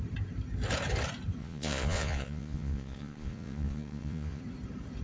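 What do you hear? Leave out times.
Car cabin noise while driving: a steady low rumble from the engine and tyres, broken by a few brief knocks.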